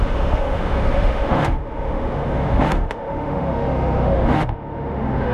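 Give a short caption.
Car engine running hard under load.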